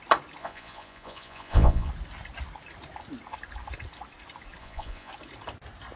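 Aluminium window sash being worked loose from its frame by hand: a sharp click, then a heavy dull thump about one and a half seconds in, and scattered small knocks. Water drips and trickles throughout.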